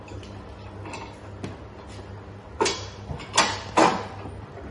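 Handling knocks of a touchscreen monitor being fitted onto its mounting pad on a stand: a few light ticks, then three loud, sharp knocks in the second half.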